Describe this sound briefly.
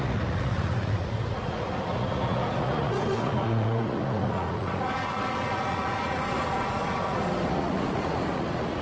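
A convoy of heavy tow trucks driving past, their diesel engines running, louder as each truck passes. Truck horns are sounded several times.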